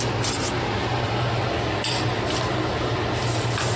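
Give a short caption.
A large piece of seasoned meat searing in a hot frying pan.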